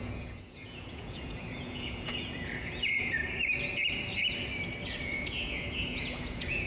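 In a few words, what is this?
bird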